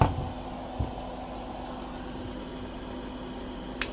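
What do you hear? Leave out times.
Small side cutters snipping the ends of wires soldered to a relay circuit board.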